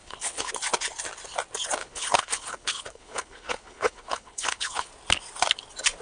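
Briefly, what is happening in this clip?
Close-miked crunching and chewing of mouthfuls of shaved ice: a dense run of crisp crackling crunches.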